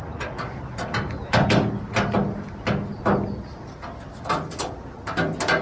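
Crows pecking at the lid of a steel storage bin: a string of irregular sharp beak taps and knocks on the metal, some with a hollow thump, coming in small clusters.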